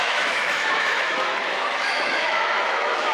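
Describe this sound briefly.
Echoing gym din of a basketball game: many voices overlapping with no clear words, and a basketball bouncing on the court now and then.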